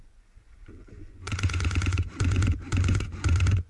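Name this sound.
airsoft gun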